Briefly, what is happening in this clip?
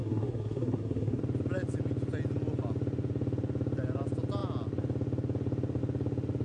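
Dirt bike engine idling steadily through an FMF exhaust.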